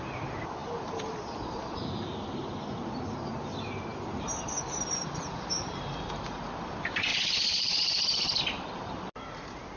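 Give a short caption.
Small songbirds chirping and calling in short high notes on and off over a steady outdoor background hiss.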